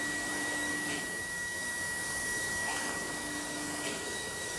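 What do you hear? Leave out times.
Steady rushing machinery noise of a working iron foundry with a constant high-pitched whine, broken by a few short low hums and faint clicks.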